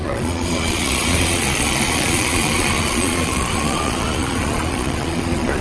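Inside a stationary Transperth electric train carriage: a steady hiss from the train's onboard equipment sets in about half a second in, over a low hum.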